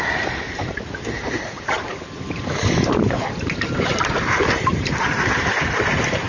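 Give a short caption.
Wind buffeting the microphone on a small boat at sea, with water sloshing against the hull.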